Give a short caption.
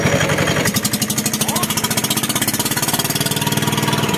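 Kubota ER65 single-cylinder horizontal diesel engine running steadily with a fast, even exhaust beat.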